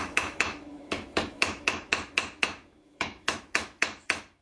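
Hand hammer striking a welding-heat steel bar on an anvil in quick, even blows, about five a second, stopping shortly before the end: forge-welding a scarf down.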